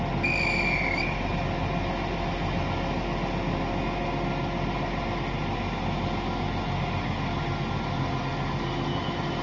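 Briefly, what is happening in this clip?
Class 711 diesel multiple unit idling at the platform with a steady engine hum.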